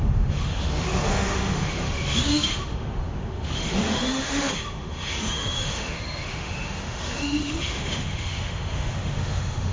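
X-Class FPV quadcopter's four Tornado T7 4215 brushless motors and propellers whining as it lifts off and hovers, the pitch rising and falling again and again as the throttle changes, over a steady low rumble.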